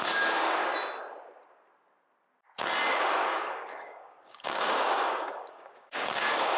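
Four 9mm pistol shots at uneven intervals. Each sharp crack is followed by a long ringing decay.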